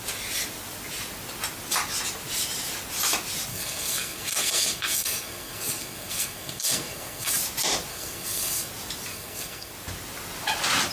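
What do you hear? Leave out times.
Handling noise from a telescopic selfie stick being worked by hand: scattered rubbing and sliding sounds with sharp clicks.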